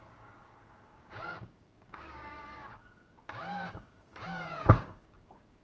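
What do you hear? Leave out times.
Cordless drill-driver driving screws into wood in about ten short trigger pulls, the motor's pitch rising and falling within each run.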